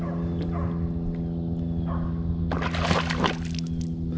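A largemouth bass being let go over the side of a boat: a short splash and slosh of lake water about three seconds in, then a sharp knock near the end, over a steady low hum.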